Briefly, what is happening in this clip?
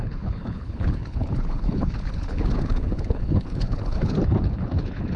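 Wind buffeting the microphone of a mountain bike descending a rough dirt trail, mixed with tyre noise and the bike clattering over rocks and ruts in many short knocks.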